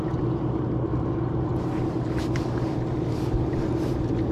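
A boat motor running with a steady low hum under a bed of water and wind noise.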